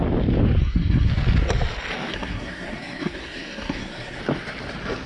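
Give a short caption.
Wind buffeting the camera's microphone.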